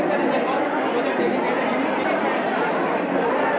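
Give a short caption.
Crowd chatter: many people talking at once in an indistinct, steady hubbub of overlapping voices.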